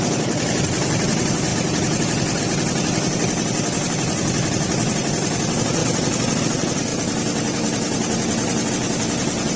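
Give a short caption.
Voltex eight-head, 12-needle high-speed cap embroidery machine running, all heads stitching caps at once with a steady mechanical sound.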